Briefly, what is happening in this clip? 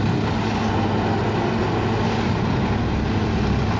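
A Plasser & Theurer Duomatic 08-32 C track tamping machine working: its diesel engine and hydraulics run steadily and loudly while the tamping tines vibrate and pack ballast under the sleepers, with occasional faint knocks.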